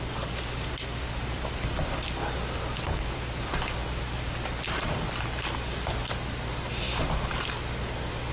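Chopsticks clicking and scraping against a plastic takeout container while mixing jjolmyeon noodles, in scattered sharp taps, the loudest about a second and a half and two and a half seconds in, over a steady low hum.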